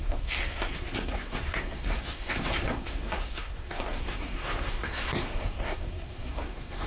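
Pages of a printed paper pamphlet rustling and flapping as it is leafed through, in short irregular rustles with one sharper tap about five seconds in, over a faint low hum.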